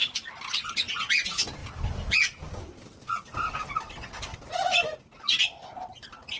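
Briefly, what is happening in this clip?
Birds chirping in many short, high calls throughout, with a few lower cooing notes mixed in, over a low background rumble.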